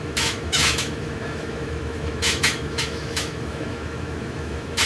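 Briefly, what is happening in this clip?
Sharp clicks and knocks in irregular clusters from a free-standing metal pull-up tower's frame and bar as a man works through a set of pull-ups, over a steady low hum.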